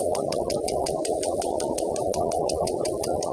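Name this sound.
bicycle freewheel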